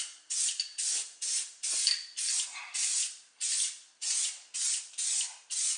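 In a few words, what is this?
spray can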